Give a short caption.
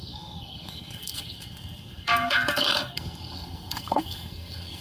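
Sparse knocks of plastic bottles and bait dropping against a large aluminium pot, one with a brief metallic ring.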